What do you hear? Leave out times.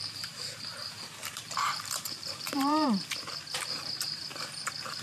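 An insect trilling steadily in a high, pulsing tone, with scattered clicks of people biting and chewing.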